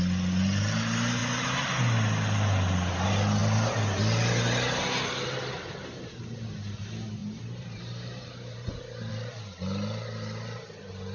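Off-road 4x4's engine revving up and down as it drives through a muddy stream and river ford, with water and mud spraying from the wheels for the first half. The engine keeps working at changing revs after the splashing dies down.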